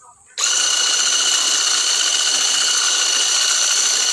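Electric hand mixer with a whisk attachment switching on about half a second in, then running with a steady whine while beating cake batter in a plastic bowl.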